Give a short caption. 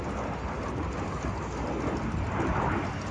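Jet noise from a Lockheed Martin F-22 Raptor's two Pratt & Whitney F119 afterburning turbofans as it flies past.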